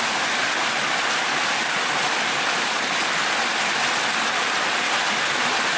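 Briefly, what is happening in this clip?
Waterfall and cascading mountain stream in spate, running high after heavy rain: a loud, steady rush of falling and tumbling water.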